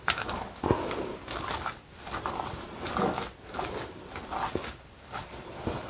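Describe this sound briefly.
Thick cornbread batter of coarse home-ground parched corn meal being stirred and worked in a glass mixing bowl: faint, irregular strokes of stirring and scraping. The batter is still stiff, the meal slowly absorbing water that was just added.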